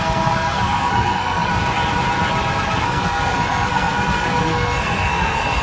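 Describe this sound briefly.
Road and wind noise inside a car at highway speed.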